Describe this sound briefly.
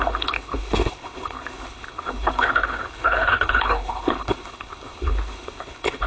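River water splashing and lapping around a half-submerged camera, with irregular knocks and clicks and bursts of low rumble as the water slops against it.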